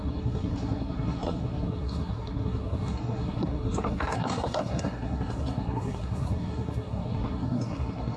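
Steady low engine rumble, with a short spell of louder rustling and scraping about three and a half to four and a half seconds in.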